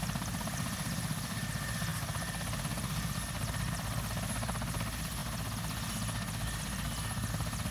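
Mil Mi-17 twin-turbine military helicopter running on the ground with its rotors turning: a steady, loud heavy rotor beat under a constant high turbine whine.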